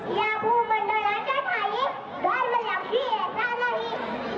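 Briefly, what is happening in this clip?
A young girl speaking loudly into a handheld microphone, delivering a Marathi speech with wide rises and falls in pitch.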